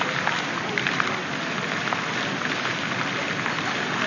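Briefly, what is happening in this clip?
An airport terminal's performing fountain: many arcing water jets splash down onto its flat, wet surface in a steady patter of drops.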